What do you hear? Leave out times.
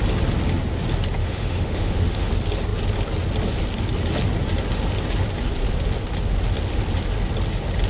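Rain pattering on a car's windshield and roof, heard from inside the cabin, over the steady low rumble of the car driving on a wet road.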